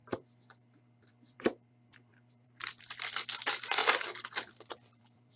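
Foil wrapper of a 2015-16 Upper Deck Series 2 hockey card pack being torn open and crumpled in the hands, a dense crackling that peaks about three to five seconds in. It follows a few light clicks of cards being handled.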